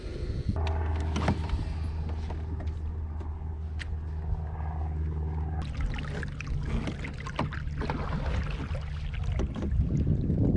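Fishing kayak under way, with a steady low motor hum that starts about half a second in and fades about halfway through, and scattered small knocks from gear on the hull. Low rumbling grows louder near the end.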